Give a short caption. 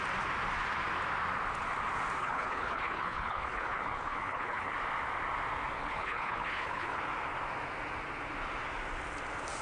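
Steady traffic noise from cars passing on a nearby road.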